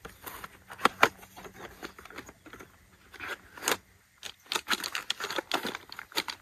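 Cardboard box of shotgun shells being opened and handled: rustling cardboard and irregular light clicks as shells are taken out of the box.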